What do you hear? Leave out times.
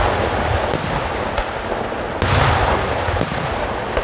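Aerial firework shells bursting in a continuous sequence.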